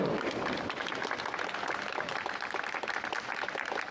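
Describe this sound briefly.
Fireworks finale: a couple of sharp bangs and the rush of a burst.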